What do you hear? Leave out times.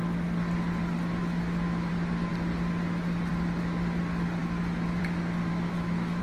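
A steady low machine hum over a faint hiss.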